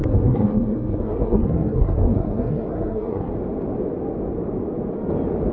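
Steady rush of churning whitewater rapids around a kayak, heard close at the water, with a deep rumble heaviest at the low end.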